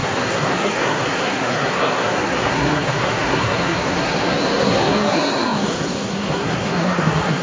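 Intamin Impulse roller coaster train running along its launch track: a steady rushing of the train, with a high whine that stops suddenly about five and a half seconds in.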